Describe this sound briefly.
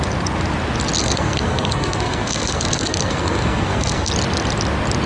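Hair cracking ('sacar los soles').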